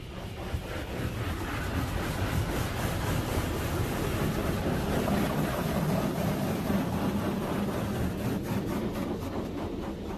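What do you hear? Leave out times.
Water from a Hydrospray Rainmaker touchless car wash spraying onto the car's roof and glass, heard from inside the car.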